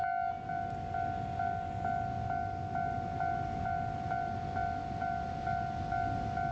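Railway level crossing warning bell ringing in even strokes, about two a second, as the barrier arms lower. A low rumble runs underneath.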